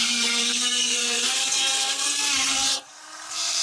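Cordless rotary tool (Bosch) grinding the edge of a freshly cut hole in the van's sheet-metal front wing, its motor running at a steady whine with a harsh grinding hiss. About three seconds in it drops off for a moment, then runs up again at a higher pitch.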